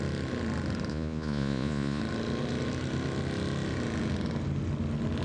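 Pickup truck engine running hard under load as the truck drags a weight-transfer pulling sled, its pitch rising and falling a little in the middle.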